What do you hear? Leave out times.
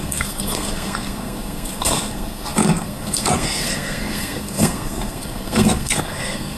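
A person chewing and eating with her fingers.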